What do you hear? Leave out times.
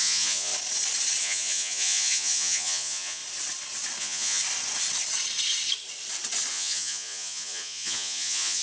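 Compressed-air blow gun hissing, with a few short breaks, as it blows dust and rust debris out of the open cylinders of a seized 4G63 engine block. This clears the cylinders before they are soaked with penetrating oil to free the stuck pistons.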